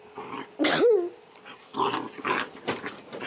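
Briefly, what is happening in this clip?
Two dogs, a bulldog and a black puppy, play-fighting: rapid growls, grunts and snarls in quick bursts.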